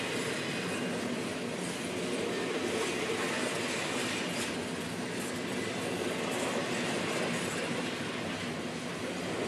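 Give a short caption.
Empty intermodal well cars of a freight train rolling past steadily, their wheels on the rails making a continuous rolling noise with occasional clicks.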